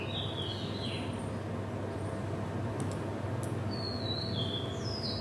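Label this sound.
bird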